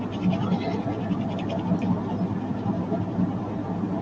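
Pencil scratching on a paper sketch card in quick, short back-and-forth strokes as a dark area is shaded in. It is faint, with the rapid strokes thickest in the first half.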